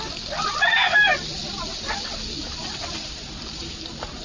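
A faint, steady sizzle of a vegetable pancake frying in oil in a wok, with a bird calling twice in quick succession about a second in; the call is the loudest sound.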